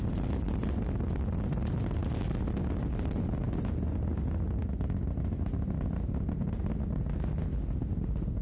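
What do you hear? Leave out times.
Rocket launch: the engines and solid rocket boosters firing through liftoff and ascent, a loud, steady rumble with continuous crackling.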